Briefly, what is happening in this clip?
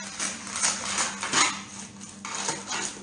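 Baking parchment crinkling and rustling as its excess edge is cut and folded down around a cake tin, in an irregular run of small crackles with a couple of brief pauses.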